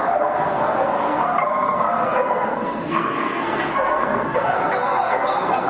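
A small dog barking and yipping over and over, with people's voices in the background.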